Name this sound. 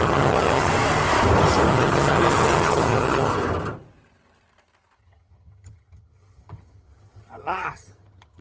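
reciprocating saw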